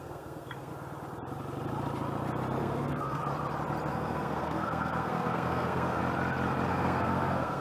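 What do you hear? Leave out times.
Motorcycle engine running under way, heard from the rider's seat.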